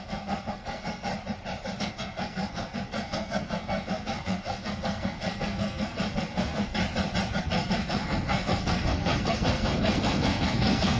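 Ex-South Australian Railways steam locomotive No. 621 working uphill with a passenger train: rapid, even exhaust beats with steam hiss, growing steadily louder as it approaches and passes close by.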